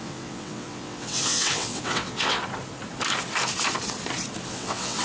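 Paper rustling as handwritten sheets on a clipboard are leafed through: a run of short swishes and crinkles starting about one and a half seconds in.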